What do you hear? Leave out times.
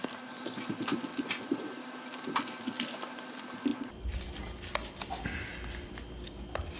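A printed paper template being folded and creased by hand along its diagonal fold lines: faint, scattered crinkles and rustles of the paper.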